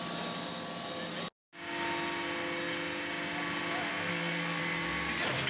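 Hydraulic briquetting press compacting copper chips: the steady, loud hum of its hydraulic power unit, with several steady tones. The sound cuts out completely for a moment just before one and a half seconds in, and a metallic rattle rises near the end.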